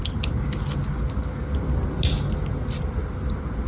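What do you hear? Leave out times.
Tools of a Victorinox 111mm Swiss Army knife being handled.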